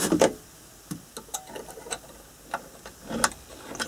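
Small sharp plastic-and-metal clicks and taps of fingers working a 31 mm festoon LED bulb into the spring clips of a car dome-light housing, with a louder rustle at the start and another a little past three seconds.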